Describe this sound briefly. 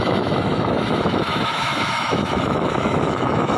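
Engines of off-road 4x4 vehicles running and revving as they climb over a dirt mound. The sound is loud and dense, easing off briefly a few times.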